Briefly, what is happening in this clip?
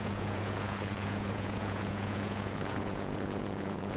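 DJI 550 multirotor drone's brushless motors and propellers droning steadily, a constant low hum over rushing air noise on the onboard camera's microphone.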